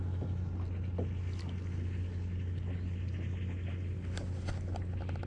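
A steady low hum with scattered light clicks and taps.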